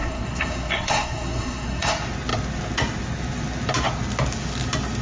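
Slotted spatula stirring vegetables and scrambled egg in a non-stick frying pan, giving irregular knocks and scrapes against the pan, two of them sharper about a second and one and a half seconds in, over a steady frying sizzle.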